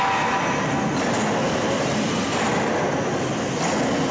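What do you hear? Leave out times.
Overhead travelling crane running while it carries a load.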